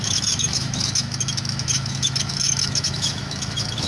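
Ride noise of a moving pedicab: a steady low hum with constant high rattling and clattering.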